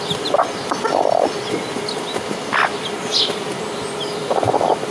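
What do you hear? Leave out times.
Hen and chicks in a dust bath.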